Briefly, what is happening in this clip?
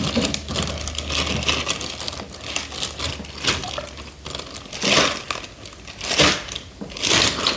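Plastic zip-top bag being crinkled and handled, with a few sharp clicks and taps scattered through.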